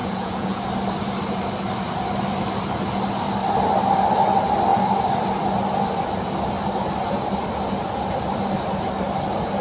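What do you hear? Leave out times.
Doha Metro Gold Line train running through a tunnel, heard from inside the carriage.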